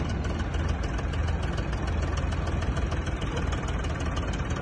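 Diesel engines of a backhoe loader and a tractor running steadily while the loader's bucket pushes the stuck tractor-trolley.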